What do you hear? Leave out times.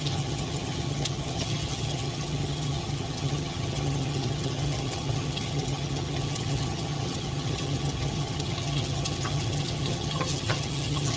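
Garlic and ginger sizzling in hot oil in a pot as a wooden spoon stirs them, with a few light knocks of the spoon.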